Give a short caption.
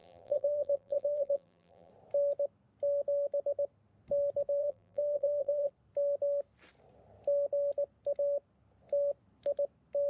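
Morse code (CW) keyed at one steady pitch from a portable QRP shortwave transceiver, dots and dashes in quick runs with receiver hiss behind them.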